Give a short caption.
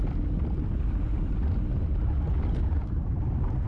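Wind buffeting a handlebar-mounted camera's microphone, with the tyres of a Trek Remedy mountain bike rumbling over a dirt singletrack as it descends at speed; loud and steady throughout.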